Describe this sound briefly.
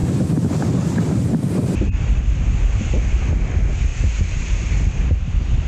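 Strong wind buffeting a 360 action camera's microphone on a windsurf rig planing at speed, mixed with the rush and slap of choppy water under the board.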